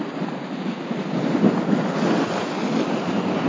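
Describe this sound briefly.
Ocean waves breaking on the shore, a steady rush of surf, with wind buffeting the microphone.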